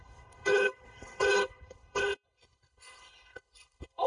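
An SUV's car horn sounding three short, evenly spaced honks, each a steady two-tone blare.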